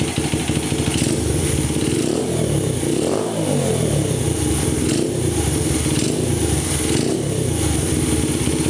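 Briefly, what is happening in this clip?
Honda Ape's single-cylinder four-stroke engine, bored up to 80 cc with a high cam, idling steadily through an OVER aftermarket muffler whose internal silencer baffle has been removed.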